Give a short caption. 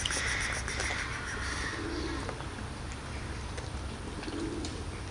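Outdoor birdsong.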